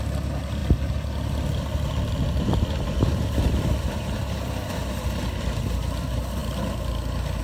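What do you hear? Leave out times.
Tractor engine running steadily while its reaper cuts wheat.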